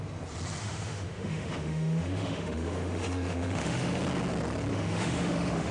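Lifted off-road truck's engine running at low revs as it crawls over rocks, growing louder about two seconds in as it takes more throttle.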